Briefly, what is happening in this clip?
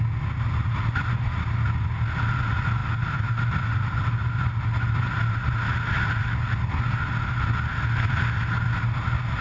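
Car driving steadily at full speed on an asphalt road: a constant low drone of engine and road noise, unchanging throughout.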